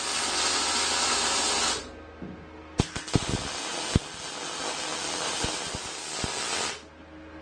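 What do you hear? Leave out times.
MIG welding arc hissing on steel tubing in two runs.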